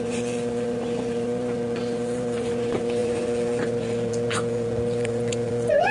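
Steady low electrical hum made of several even tones, with a few faint clicks. Near the end comes a short rising-and-falling vocal sound.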